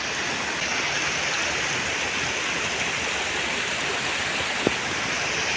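Steady rushing noise of flowing water, like a nearby stream, with a single short click about four and a half seconds in.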